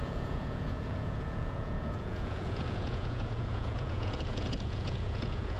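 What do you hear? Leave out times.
Motor scooter engine running steadily while riding, with wind rushing over the microphone.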